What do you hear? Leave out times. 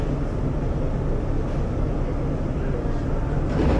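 Steady low hum inside a Shanghai Metro 07A02 electric train standing at a station platform.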